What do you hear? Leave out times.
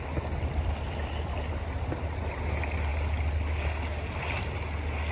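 A steady low rumble under a wash of wind noise on the microphone and moving water.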